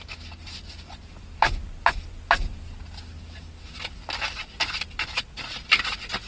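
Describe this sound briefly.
A deck of tarot cards being shuffled by hand: stretches of quick clicking and rustling as the cards slide and slap together.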